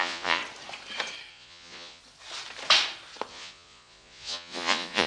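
Scattered light knocks, clicks and rustles of a leather travel bag being handled at a wooden bookshelf and of someone moving about a small room, with a sharper knock about two and a half seconds in and a cluster of them near the end.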